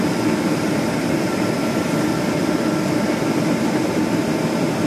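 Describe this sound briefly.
Steady cabin noise inside a Boeing 777-200ER near the wing: the Rolls-Royce Trent jet engines and rushing airflow, with several steady whining tones over it.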